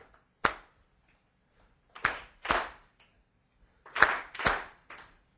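Hand clapping in a slow rhythm of pairs about half a second apart: one person's single claps at first, then fuller claps as a group claps along, loudest about four seconds in.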